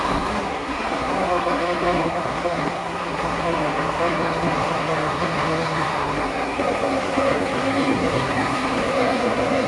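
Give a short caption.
Yamaha 60 hp outboard motor running a small boat under way, over the rush of its wake.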